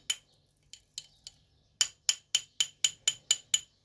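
A spoon knocking against the inside of a cut-glass tumbler while stirring a thick paste, making sharp, ringing glassy clinks. Two at the start and a few faint ones are followed by a quick run of about eight, roughly four a second, from about two seconds in.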